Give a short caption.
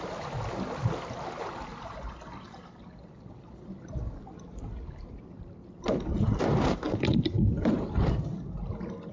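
Water lapping and trickling against the hull and rudder of a small Sunfish sailboat moving slowly.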